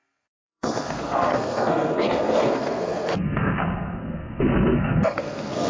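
Skateboard wheels rolling over tiled paving, starting about a second in, with a few sharp clacks as the board hits the ground.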